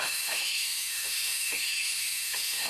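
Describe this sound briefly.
Bamboo poles knocking and clicking against each other as they are fitted into a bamboo frame, in irregular sharp taps, a few much louder than the rest.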